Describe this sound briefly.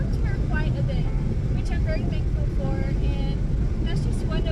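Steady road and engine rumble inside a moving car's cabin.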